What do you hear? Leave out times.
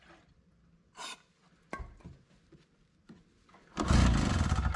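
Chicago Electric 2 hp two-stroke portable generator engine being pull-started again and again.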